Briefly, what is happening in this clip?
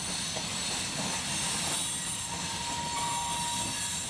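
CSX coal hopper cars rolling past: a steady rumble of steel wheels on rail.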